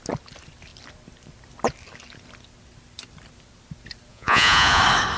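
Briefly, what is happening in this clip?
Water drunk from a plastic bottle close up at a handheld microphone for ASMR: a few small gulping clicks.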